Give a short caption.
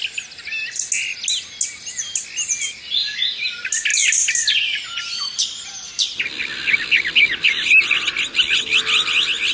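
Songbirds singing in a busy chorus of quick, high chirps and trills. It is made of separate recordings joined together.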